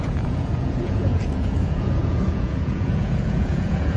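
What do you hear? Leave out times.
Outdoor street ambience: a steady low rumble with faint chatter from the watching crowd.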